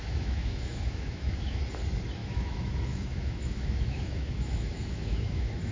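Outdoor ambience: a steady, fluctuating low rumble with short, faint, high chirps scattered irregularly about once a second.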